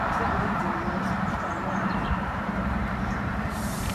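InterCity 125 High Speed Train heard at a distance: a steady rumble of diesel power car and wheels on rail, easing slightly toward the end.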